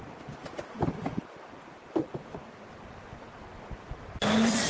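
A few light knocks of wooden blocks and a board being set down on a wooden jig and bench top. About four seconds in, a table saw switches on abruptly and runs loud and steady.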